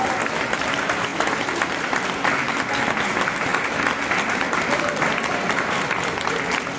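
Audience applauding, a dense steady patter of many hands clapping that eases off slightly toward the end.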